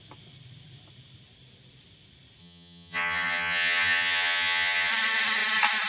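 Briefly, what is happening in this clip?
Small handheld electric tool running in two long spells, each ending abruptly, with a steady motor whine. It is cleaning white corrosion off the brass terminals of a 1977 Chevrolet 454 distributor cap.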